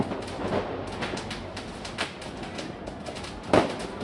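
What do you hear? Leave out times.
New Year's Eve fireworks and firecrackers going off all over a city, heard at a distance as a dense, continuous crackle broken by frequent sharp bangs.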